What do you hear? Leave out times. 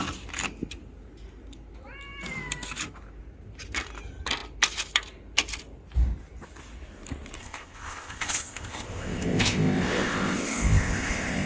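A homeless tabby cat meowing several times, short calls that fall in pitch, begging for food.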